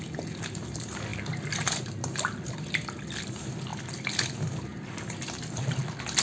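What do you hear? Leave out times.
Hands squeezing and stirring sliced bitter gourd in a pot of water.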